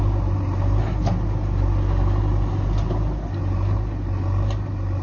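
Steady low drone of a heavy vehicle engine running at an even, idle-like pace, with three faint sharp clicks about a second and a half apart.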